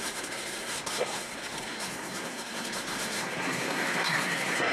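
A cloth rubbing briskly over a metal name plaque, many quick wiping strokes in a row.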